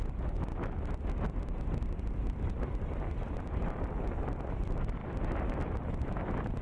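Wind buffeting the camera's microphone: a loud, steady low rumble with a rough hiss above it and no clear tone or rhythm.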